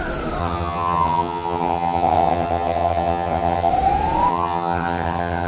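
Fire engine siren wailing, its pitch rising and falling slowly and peaking twice, about five and a half seconds apart, over a steady lower tone.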